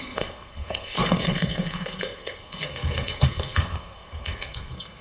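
Typing on a computer keyboard: a quick run of keystrokes a little over half a second in, then scattered single key presses.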